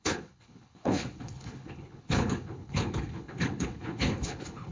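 Vehicle door and cab clunks with a run of knocks as the brake pedal of a 1995 Holden Rodeo is pumped, which sets the freshly adjusted rear drum brakes. There is a loud thud about a second in, another a little past two seconds, then a quicker string of smaller knocks.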